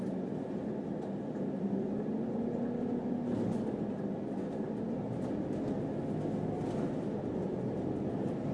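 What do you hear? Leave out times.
City bus running, heard from inside the cabin: a steady low engine and drivetrain drone over road noise. Its pitch rises and shifts as the bus pulls along.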